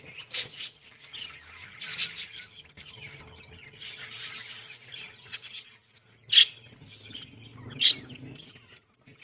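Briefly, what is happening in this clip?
Budgerigars calling.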